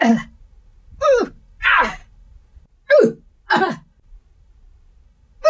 goblin fighting
Some fighting sounds (voicing) a goblin might make. Recorded on Zoom H2, only effect: raised voice by three semi-tones.
agression, attack, fight, gnome, goblin, gollum, imp, oof, whump